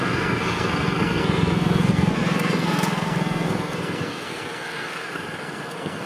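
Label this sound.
engine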